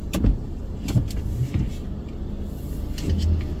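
Steady low rumble inside a car's cabin while it sits in traffic, with a few light taps and clicks in the first two seconds.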